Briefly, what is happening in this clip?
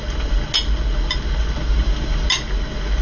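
Steady low rumble of a lidded pot of beef seaweed soup boiling on high heat.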